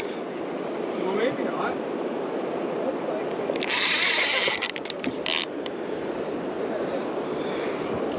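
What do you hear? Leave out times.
Large conventional fishing reel under load from a hooked white sturgeon, its mechanism sounding in three loud bursts.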